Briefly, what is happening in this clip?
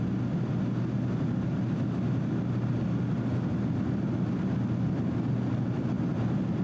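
Steady in-flight cabin noise of a Boeing 767-300 heard from a window seat over the wing: the even, low roar of the turbofan engines and rushing airflow, with a deep hum underneath.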